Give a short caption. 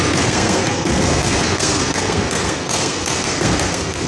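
Boxing gloves striking focus mitts in quick combinations: a rapid run of sharp slaps and thuds.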